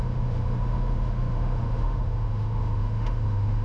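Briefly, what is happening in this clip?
UTV engine running while driving a rough dirt trail.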